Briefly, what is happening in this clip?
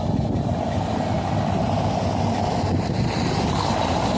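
Road traffic and wind on the microphone: a car's tyre noise on the paved road swells.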